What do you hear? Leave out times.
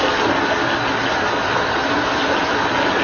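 Running water pouring steadily into a bathtub, an even, unbroken rush.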